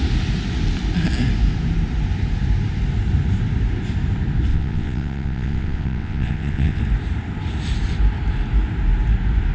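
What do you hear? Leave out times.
Street traffic at night.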